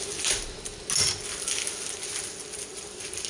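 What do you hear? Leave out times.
Plastic wrapping crinkling and rustling as it is pulled off two small knives.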